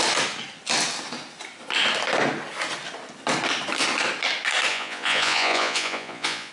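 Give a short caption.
Fingers and fingernails picking, tapping and scraping at a cardboard advent calendar door to pry it open: an uneven run of clicks, scratches and small creaks of the card.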